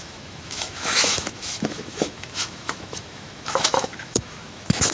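Handling noise: a brief rustle about a second in, then a cluster of sharp clicks and knocks near the end, loudest just before the end.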